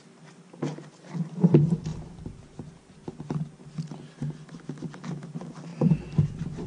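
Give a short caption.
Hands rubbing conditioner into a leather baseball glove: soft rubbing and handling of the leather.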